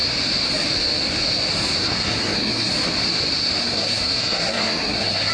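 Loud, steady, piercing drone of a cicada chorus, over the low rumble of loaded CXD coal wagons rolling past.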